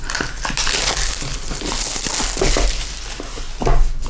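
Plastic shrink wrap being torn and peeled off a trading-card box, an irregular crinkling and crackling.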